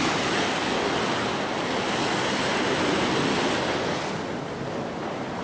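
Ocean waves breaking and washing over rocks at the water's edge: a loud, steady rushing hiss of surf that softens about four seconds in.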